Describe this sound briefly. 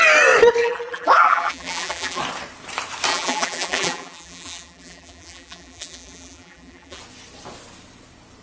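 A dog panting and snuffling.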